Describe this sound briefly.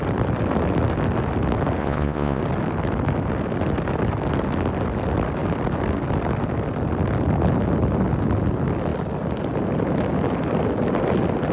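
Motorcycle riding at speed, with heavy rushing wind and road noise over the engine.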